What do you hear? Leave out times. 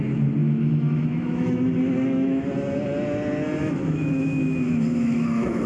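Mazda RX-4 race car's peripheral-port 13B two-rotor engine running hard on track. Its pitch rises and falls.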